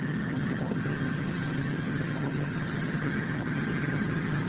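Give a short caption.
Landini Legend 160 Top tractor's diesel engine running steadily as it pulls a grain trailer.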